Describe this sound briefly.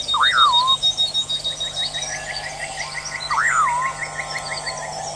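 A chorus of calling animals, frog-like.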